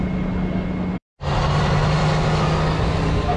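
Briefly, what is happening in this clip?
Heavy diesel farm machinery running steadily at harvest, a constant low engine hum under a broad wash of machine noise.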